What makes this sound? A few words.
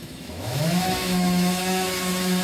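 chainsaw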